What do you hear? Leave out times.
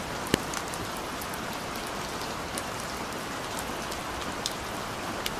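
Steady rain falling, with scattered sharper ticks of single drops.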